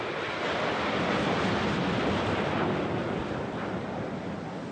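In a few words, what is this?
waves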